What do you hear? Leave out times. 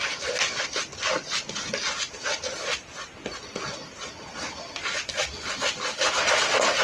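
Shaving brush swirling thick soap lather over a stubbled face, a soft continuous wet brushing and scrubbing.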